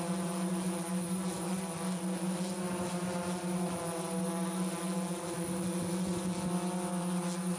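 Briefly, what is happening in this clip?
Multirotor camera drone's propellers and motors.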